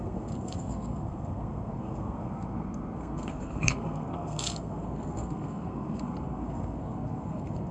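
A cat chewing food from a plastic bowl: small scattered clicks of eating, with one louder sharp click a little after three and a half seconds in, over a steady low background noise.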